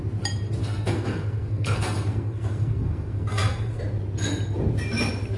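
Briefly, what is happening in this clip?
Chopsticks and a metal spoon clinking against a noodle bowl, with scattered clatter of dishes and cutlery and a steady low hum underneath.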